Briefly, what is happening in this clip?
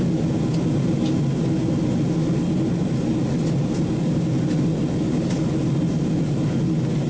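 Steady cabin drone of a Boeing 777-300ER in flight, heard inside the cabin: the GE90-115B jet engines and the rush of air past the fuselage make a loud, even low rumble. A few faint clicks sound here and there.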